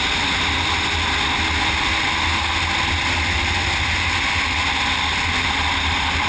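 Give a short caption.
Racing motorcycle at speed heard through a camera mounted on the bike: engine running under way with heavy wind rush over the microphone, loud and steady.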